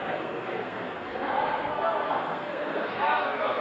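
Indistinct chatter of several spectators' voices in a school gymnasium.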